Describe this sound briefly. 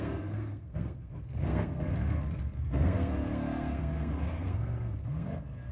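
Blue Ox monster truck's engine revving hard under load as the truck climbs over and crushes a row of junk cars, the pitch rising and falling again and again with a few brief drops in throttle.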